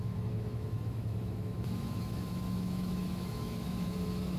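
Steady cabin noise of a private jet in flight: a continuous rush of engine and air noise over a low hum, with a faint steady whine. The hiss turns brighter about two seconds in.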